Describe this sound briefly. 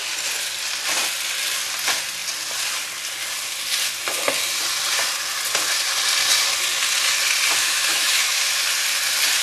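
Washed raw rice sizzling as it is stir-fried in oil with sautéed garlic, onion, ginger and turmeric in a nonstick wok, toasting before any liquid goes in. A slotted spatula scrapes and knocks against the pan now and then.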